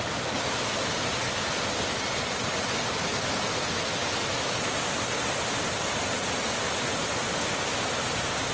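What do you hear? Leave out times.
Fast mountain stream rushing over boulders in white-water rapids and small cascades: a steady, unbroken rush of water.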